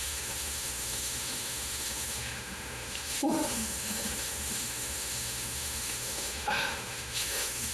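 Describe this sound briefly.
Bathroom sink tap running steadily.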